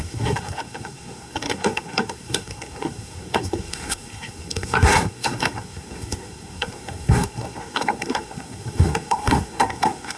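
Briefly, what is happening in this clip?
LEGO plastic pieces being handled and pressed into place: light clicks and taps at irregular intervals.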